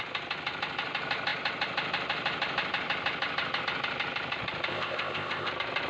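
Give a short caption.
Toyota Hilux turbo-diesel engine running steadily with a fast, even diesel knock from its injectors. A diagnostic computer's injector feedback reading has flagged a faulty injector, due for replacement and overhaul.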